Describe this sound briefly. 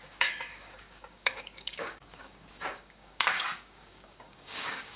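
Metal spoon clinking and scraping against a large aluminium cooking pot and dishes, as stuffed peppers are lifted out of the pot. It is an irregular run of sharp clicks and short scrapes.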